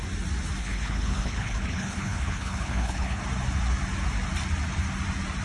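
A parked vehicle's engine idling: a steady, low, even hum.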